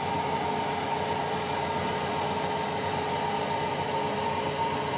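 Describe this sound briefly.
Milling machine spindle running steadily with a constant whine as a carbide end mill is fed up to the outside edge of a differential input flange.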